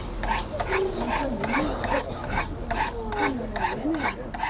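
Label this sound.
knife sharpener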